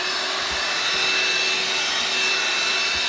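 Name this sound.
vacuum cleaner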